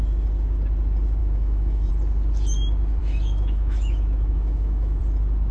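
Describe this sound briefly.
Steady low rumble of roadside traffic, with a few short, faint bird calls now and then.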